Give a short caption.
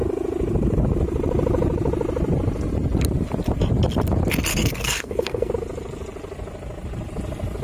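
Wind rumbling on the microphone with a rapid fluttering buzz from a large kite's sail flapping as it is launched and climbs.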